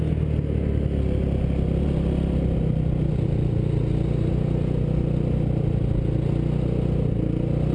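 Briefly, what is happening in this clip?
Yamaha YFZ450 quad's single-cylinder four-stroke engine running under way, steady for most of the time.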